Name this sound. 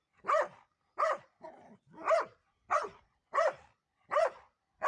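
dog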